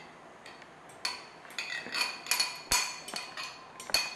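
A utensil clinking against a mixing bowl as egg yolks and sugar are beaten together: an uneven run of ringing clinks, about three a second, starting about a second in.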